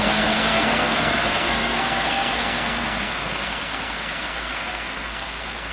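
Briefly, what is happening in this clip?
Diesel engines of heavy fire engines pulling away and accelerating, their pitch rising and falling, over a steady hiss of tyres on a wet road.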